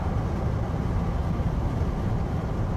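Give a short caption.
Steady low road and engine rumble inside a vehicle's cab while driving on a highway.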